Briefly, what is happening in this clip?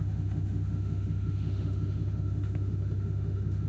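Ram heavy-duty pickup engine running steadily at low speed with an even rumble, as the truck rolls backwards down the trailer ramps.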